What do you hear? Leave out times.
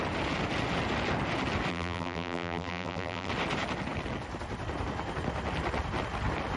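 Helicopter in flight, heard from on board: the rotor's rapid chop and the engine run steadily.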